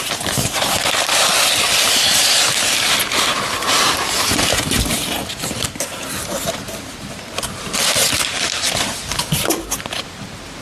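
Crumpled brown packing paper rustling and crinkling as a cardboard box is handled, with a few light clicks and taps. The rustle is loudest for a couple of seconds about half a second in, and again in a short burst about seven and a half seconds in, then dies down near the end.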